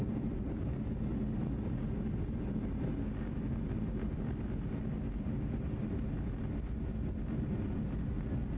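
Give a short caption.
Boeing 737-200's Pratt & Whitney JT8D turbofan engines running loud and steady, heard inside the cabin over the wing with a deep rumble, as the jet rolls onto the runway for takeoff.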